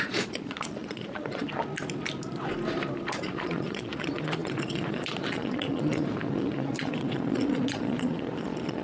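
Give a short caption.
A person chewing food close to the microphone, with many irregular crisp mouth clicks and crunches.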